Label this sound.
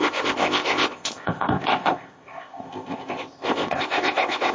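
wood rasping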